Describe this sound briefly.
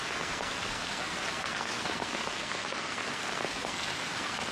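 Heavy rain falling steadily, a dense unbroken hiss of drops.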